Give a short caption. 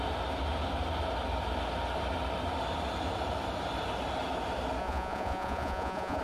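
Steady hum and hiss of DC TIG welding: the Unitor UWI 500 TP inverter welding machine running with its arc burning on a steel plate, a low rumble underneath.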